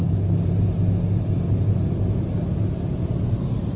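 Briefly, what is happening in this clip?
BMW car's engine and tyre noise heard from inside the cabin while driving: a steady low hum.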